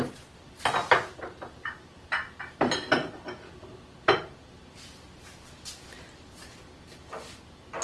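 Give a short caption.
Polish stoneware pottery clinking and knocking as pieces are handled and set down on wooden shelves.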